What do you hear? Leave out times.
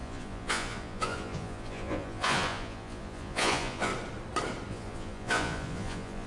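Badminton rackets striking a shuttlecock during a rally.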